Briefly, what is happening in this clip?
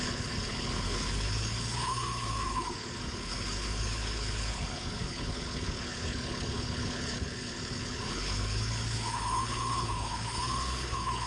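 LDV G10 van's turbocharged petrol engine running at road speed, heard from inside the cabin, with a faint steady high whistle over the engine and road noise.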